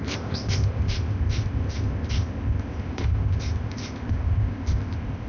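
Hand-pumped plastic spray bottle misting a moss-and-plant terrarium: a quick run of short hissing sprays, about two a second at first and then more spaced out, over a low rumble of handling.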